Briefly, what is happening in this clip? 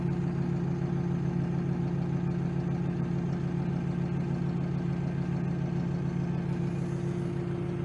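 Farm tractor's diesel engine running steadily, heard from inside the cab.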